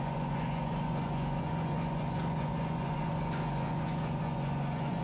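Hot-air rework gun blowing on a phone to soften the adhesive around its screen: a steady motor and fan hum with a thin higher whine over it.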